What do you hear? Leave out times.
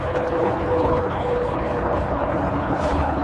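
Steady engine hum of nearby traffic, its tones slowly drifting lower.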